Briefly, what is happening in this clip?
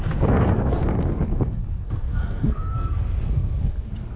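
Strong wind buffeting the microphone in a steady low rumble over choppy lake water, with water splashing at a paddleboard a few times.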